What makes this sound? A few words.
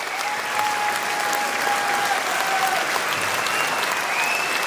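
applause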